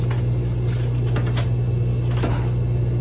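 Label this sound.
machine hum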